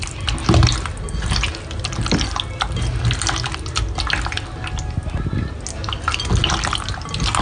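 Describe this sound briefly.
Bare hands squishing oiled, spice-coated raw chicken pieces in a glass bowl: irregular wet squelching.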